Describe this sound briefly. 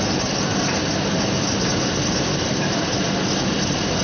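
Drilling machine cutting holes through a 20 mm thick 904L stainless steel baffle plate under a stream of coolant: a steady, even machining noise.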